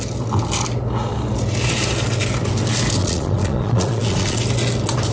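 Light rustling and rattling of candy heart sprinkles being pinched from a small plastic cup and scattered onto a frosted cake, with a few small clicks, over a steady low hum.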